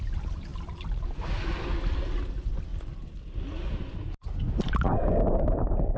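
River water trickling and gurgling through the fine mesh of a whitebait net as the net is lifted and set back in the current. After a brief cutout about halfway, there is a louder, steady, muffled rush of water as the camera dips under the surface.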